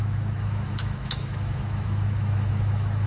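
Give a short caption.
A steady low machine hum.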